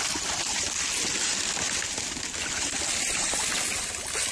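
Shallow muddy water sloshing and splashing irregularly as hands and legs stir it while wading and groping through the mud.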